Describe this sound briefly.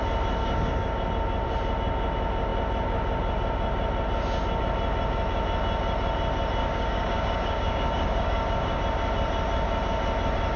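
A freight train of open box wagons running past behind a Class 66 diesel locomotive, with clicking and high-pitched wheel squeal from the wagons.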